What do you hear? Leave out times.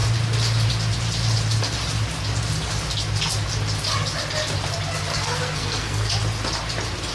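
Rain falling on a muddy flooded puddle: a steady patter of many drops striking the water, with a low hum underneath.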